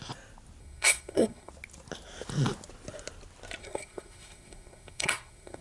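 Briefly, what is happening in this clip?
A toddler's mouth noises: scattered wet clicks and smacks like chewing or mouthing.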